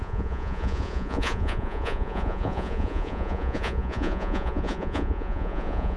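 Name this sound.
boat engine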